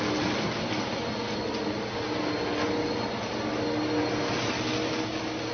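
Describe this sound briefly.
Two upright vacuum cleaners running together, sucking confetti and sequins up off a carpet. The motors run steadily.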